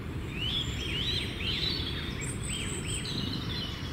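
Several birds chirping in quick notes that rise and fall, coming thickest through the middle, over a faint steady outdoor hiss.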